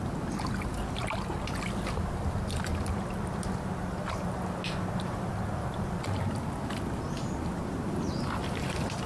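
A bare arm groping in a water-filled mud crab burrow in mangrove mud: muddy water sloshing and trickling around it, with scattered sharp clicks throughout.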